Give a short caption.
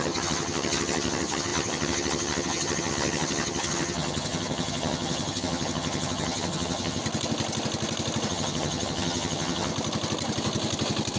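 4 hp Swan 'Peter' single-cylinder diesel engine running steadily at speed with a rapid, even knocking beat, belt-driving a chaff cutter that is chopping green fodder.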